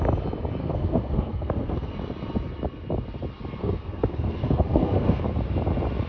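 Boeing 757-200 freighter's Pratt & Whitney PW2000-series turbofans running at low power as the jet taxis, a steady jet rumble with a faint turbine whine above it, under gusty wind rumble on the microphone.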